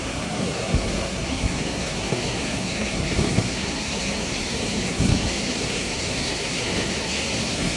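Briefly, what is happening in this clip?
Wind rushing over the microphone outdoors, a steady noise with occasional low buffeting thumps.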